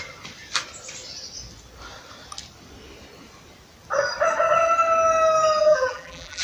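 A rooster crowing once: one long call of about two seconds, starting about four seconds in, held level and then dropping in pitch at the end. Before it, a few faint clicks and rustles.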